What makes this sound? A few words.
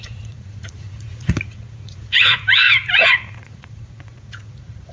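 yelp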